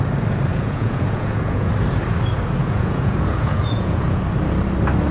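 Steady engine and road noise from a moving vehicle in town traffic.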